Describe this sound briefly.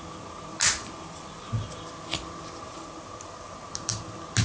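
K'nex plastic rods and connectors clicking as they are snapped together by hand.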